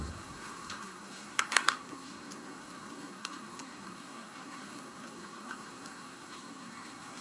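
A few small, sharp clicks and taps from a thin plastic cup held in the hand, three close together about one and a half seconds in, after a soft low thump just after the start, over a faint steady hum.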